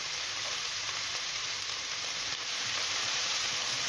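Diced chicken breast sizzling steadily as it fries in olive oil in a frying pan; the sizzle grows a little louder near the end as the pieces are stirred.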